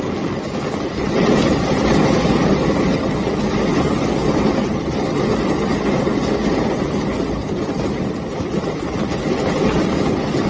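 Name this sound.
rain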